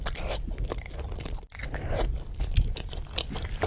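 Close-miked chewing of a fried chicken wing: many short, wet crunches and crackles of the breaded skin as it is bitten and chewed. There is a brief break about two-thirds of the way through.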